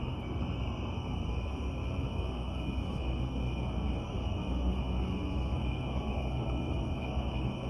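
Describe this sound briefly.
Crickets chirping in a steady, faint night chorus with a high trill over low background noise.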